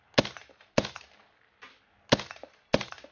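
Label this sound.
rifle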